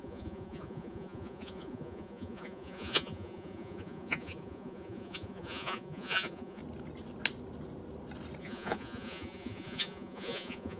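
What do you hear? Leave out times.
Boiled shrimp being peeled by hand and eaten: scattered sharp crackles and clicks of shell and mouth, about a dozen, over a steady low hum.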